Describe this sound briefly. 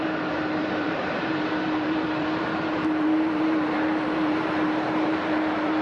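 Airliner engines running steadily at the airport: a constant hum over a broad rushing noise.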